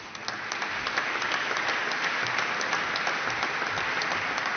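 Audience applauding: many people clapping, building over the first second, then steady and easing slightly near the end.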